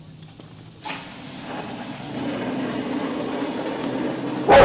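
A steady machine hum with hiss starts suddenly about a second in and runs on. Near the end a dog barks once, loudly.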